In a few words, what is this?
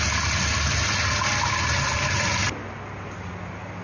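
water tap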